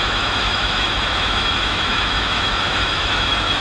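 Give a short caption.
Ship's B&W two-stroke main engine running steadily at about 51 RPM, heard close beside its turbocharger: an even, loud machinery noise with a steady high whine over a low rumble.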